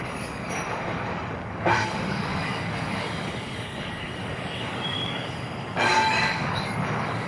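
Union Pacific intermodal freight train rolling past with a steady rumble of wheels on rail. There are two sudden loud hits, about two and six seconds in, and the second rings briefly like a wheel squeal.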